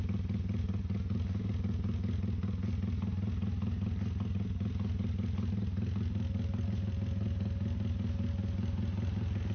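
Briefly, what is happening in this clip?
Honda GL motorcycle's single-cylinder four-stroke engine idling steadily through a newly fitted aftermarket exhaust. It is being run to check the new exhaust for leaks, and the owner finds it does not leak.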